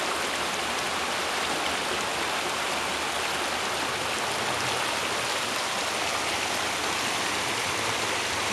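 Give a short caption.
Shallow brook babbling over rocks and riffles: a steady, even rush of running water.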